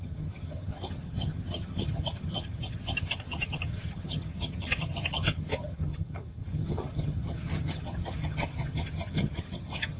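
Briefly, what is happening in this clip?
Scissors snipping through cloth: a long run of faint, crisp cuts, irregularly spaced, as bias strips for piping are cut.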